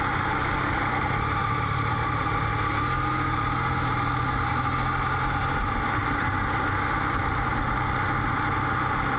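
Motorcycle engine running steadily at low road speed, with road and wind noise. The engine hum eases off about two-thirds of the way through.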